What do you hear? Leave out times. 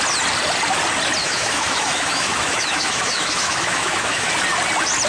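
Steady rush of flowing water from a stream or small waterfall, with many short, high bird chirps and quick whistles scattered over it.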